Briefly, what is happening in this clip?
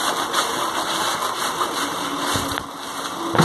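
Crepe paper rustling and crinkling as a large folded sheet is opened out and smoothed by hand.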